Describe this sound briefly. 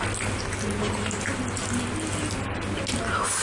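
Close-up eating sounds: chewing of rice and curry eaten by hand.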